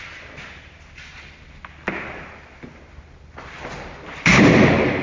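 Several sharp knocks echoing around an empty tiled room: one at the start, one about one and a half seconds in, and a much louder impact about four seconds in that rings on for more than a second.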